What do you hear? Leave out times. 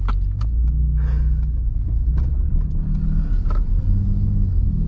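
2020 Ford Raptor's twin-turbo V6 engine pulling the truck over rough dirt, heard from inside the cab as a deep rumble whose note steps up and down in pitch.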